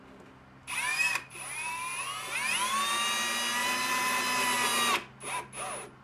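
Cordless drill-driver driving a pan-head screw through a pine drawer box into its front. A brief spin about half a second in, then the motor winds up to a steady whine for a couple of seconds and stops abruptly, followed by three quick trigger bursts as the screw is seated.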